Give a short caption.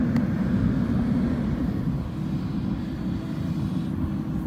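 JCB backhoe loader's diesel engine running steadily.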